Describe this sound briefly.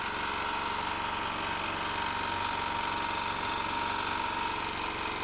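Small portable petrol generator converted to run on LPG (cooking gas), its engine running steadily at a constant speed with the petrol supply shut off. The conversion is working.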